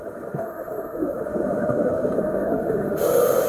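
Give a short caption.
Scuba regulator breathing recorded underwater.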